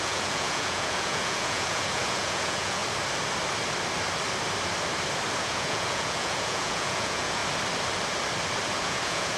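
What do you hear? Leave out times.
Shallow river running over stones: a steady, even rush of water.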